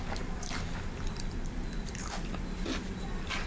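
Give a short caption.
Close-miked eating: biting and chewing a mouthful of pan-fried noodles and vegetables, with many short crunches and mouth clicks through the whole stretch.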